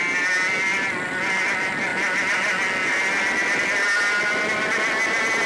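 Easykart's 100cc two-stroke kart engine running at high revs close to the microphone, its pitch climbing steadily as the kart accelerates down the straight.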